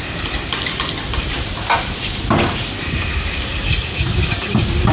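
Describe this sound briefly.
Building work on bamboo siding.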